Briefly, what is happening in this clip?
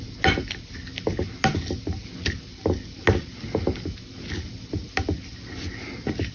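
Shredded dried squid being tossed in gochujang sauce on a plate with a fork and hands.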